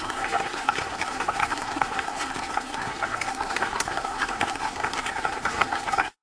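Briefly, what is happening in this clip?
Pot of chicken cacciatore sauce bubbling at a simmer, a steady crackle of many small pops.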